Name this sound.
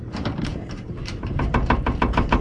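hose coupling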